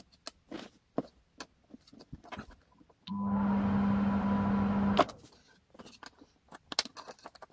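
Sheet of paper handled on a table with light rustles and clicks. About two and a half seconds in, a steady electrical buzz with a low hum starts suddenly and cuts off with a click about two seconds later.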